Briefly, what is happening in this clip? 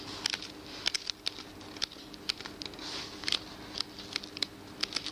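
Card pages of a postcard colouring book being turned by hand one after another: paper rustling with many quick flicks and ticks, over a steady low hum.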